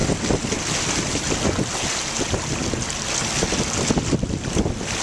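Wind buffeting the microphone over water sloshing and splashing against the side of a boat at sea.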